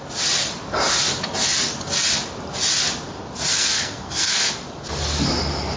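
A broom sweeping: about eight quick, swishing strokes at roughly two a second, which stop about four and a half seconds in, followed by a faint low hum.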